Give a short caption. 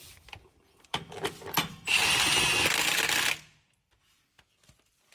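Metal clinks and knocks of the gauge wheel being handled onto a John Deere drill opener.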